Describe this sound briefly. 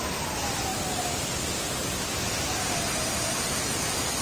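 Steady, loud rush of a waterfall pouring down a cliff into a pool.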